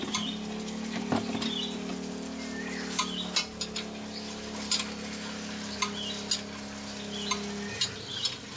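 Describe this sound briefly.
Metal hand tools clinking and tapping against a car's front wheel hub and brake parts: many sharp, separate clicks over a steady hiss.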